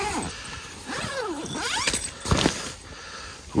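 A dog whining in a few high calls that slide down and back up, while the tent's zippered door is worked open, with a short sharp noise about two and a half seconds in.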